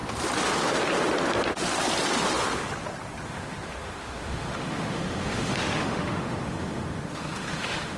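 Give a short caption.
Small waves washing onto a pebble beach.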